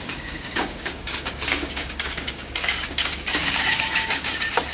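Narrow-gauge railway passenger cars rolling past close by, their wheels clicking and clanking irregularly over the rail joints with metallic rattles.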